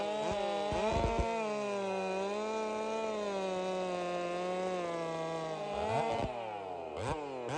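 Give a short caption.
Two-stroke chainsaw cutting through a log under load, its engine pitch sagging slowly as the chain pulls into the wood.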